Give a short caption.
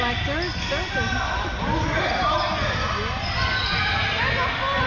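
A basketball bouncing on a hardwood gym floor during play, under a continuous hubbub of indistinct voices in a large, echoing gym.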